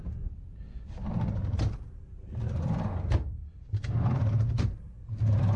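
Storage-cabinet drawers being pulled open and pushed shut: a sharp click, then several sliding scrapes, each of the first three ending in a sharp click.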